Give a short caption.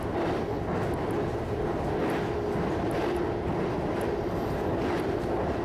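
JR Chuo Line electric commuter train heard from the cab, its motors whining and rising in pitch as it gathers speed, wheels clicking over rail joints.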